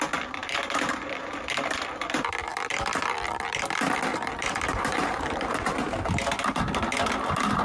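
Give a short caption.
Small balls rolling and clattering through a handmade marble run: through a clear plastic pipe, along a plastic rain gutter, round spiral buckets and down a steel rail. A steady rolling rumble runs under many small clicks and knocks.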